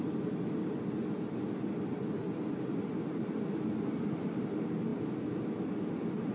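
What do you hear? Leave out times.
Steady cabin noise inside a Boeing 757-200 airliner descending to land: a low, even drone of its turbofan engines and the airflow over the fuselage, heard from a window seat beside the wing, with no change in pitch or level.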